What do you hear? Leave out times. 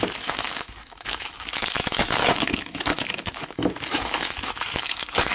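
Shiny foil wrappers of Topps Match Attax Chrome trading-card packs crinkling as they are handled and pulled open by hand, in irregular surges.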